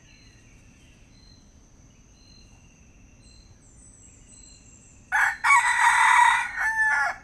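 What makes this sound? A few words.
rooster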